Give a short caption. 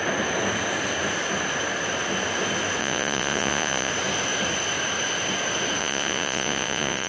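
W7 series Shinkansen train running slowly into the station.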